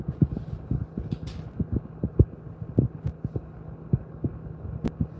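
Soft, irregular low thumps, several a second, from a dog being brushed while lying on a raised mesh cot bed, over a steady low hum.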